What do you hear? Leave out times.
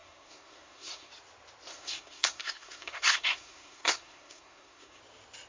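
A small bookbinder's knife scraping and tapping against a smooth board.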